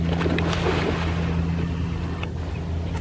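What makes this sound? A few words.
hum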